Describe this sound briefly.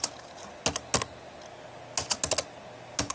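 Typing on a slim, low-profile computer keyboard: quick, irregular runs of soft key clicks, broken by short pauses.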